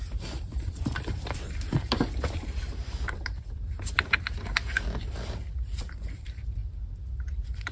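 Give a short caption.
Small clicks, crackles and rustles of hands in nitrile gloves fitting plastic wiring connectors onto the back of an AEM wideband air/fuel gauge.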